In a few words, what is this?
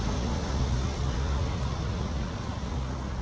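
vehicle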